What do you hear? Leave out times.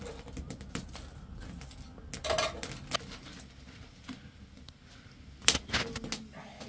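Wood fire crackling in a clay hearth, with scattered sharp clicks and pops and a few louder knocks as sticks are fed in and shifted.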